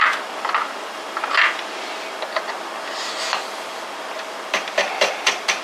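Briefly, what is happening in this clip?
Powder measure being worked to charge rifle cases with powder: sharp light clicks and taps, often two or three together, from the measure's handle, drop tube and brass cases.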